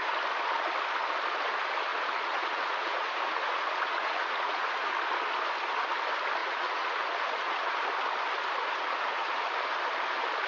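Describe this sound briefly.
Small woodland stream splashing down a little cascade over rocks: a steady, unbroken rushing of water.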